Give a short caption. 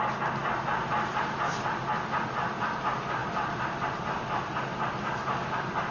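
Freight cars of a model train rolling steadily past on the layout's track, their wheels making a fast, even clicking over the rail joints over a steady low hum.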